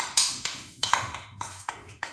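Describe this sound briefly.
A quick run of about a dozen clinks and knocks as chopped onion is tipped from a white bowl into a black frying pan, the bowl knocking against the pan.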